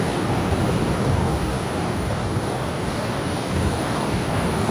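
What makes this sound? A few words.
creek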